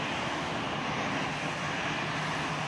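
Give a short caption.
Airbus A320-216's twin CFM56 turbofan engines at low taxi power.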